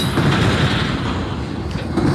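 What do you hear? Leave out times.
The steel wheels of an intermodal freight train's cars roll past close by on the rail.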